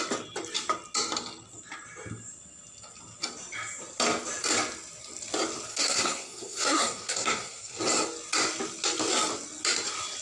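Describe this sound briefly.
Steel ladle scraping and clinking against the inside of a pressure cooker pot while stirring raw mutton into thick masala.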